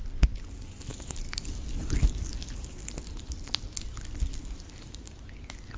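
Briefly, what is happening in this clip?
Hands slick with massage oil rubbing close to the microphone: a steady stream of small wet, sticky clicks and squelches.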